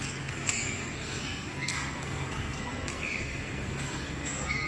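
Busy badminton hall: scattered sharp hits of rackets on shuttlecocks and short squeaks of court shoes from the surrounding courts, over a steady low hum.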